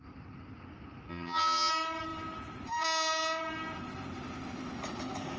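Electric locomotive's horn sounding two loud blasts, each under a second, over the steady rumble of the approaching train. A few sharp clicks come near the end before the sound cuts off abruptly.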